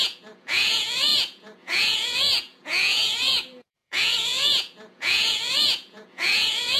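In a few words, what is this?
fox, armadillo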